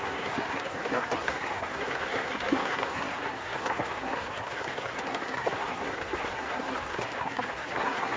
Wentbridge, West Yorkshire, UK - River Went (near Wentbridge)
The senseless babbling of the River Went, near Wentbridge. Although the river was fairly low the water was moving very quickly.
(rec. Zoom H4n)